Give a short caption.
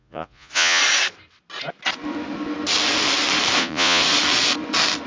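Electric arc welding on steel forks: two short bursts of crackling.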